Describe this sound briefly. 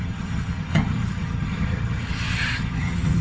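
Scattered light metallic clicks and clinks from wrenches and steel hydraulic fittings being handled, about eight over the stretch, over low rumbling and rustling handling noise from the hand-held phone brushing cloth.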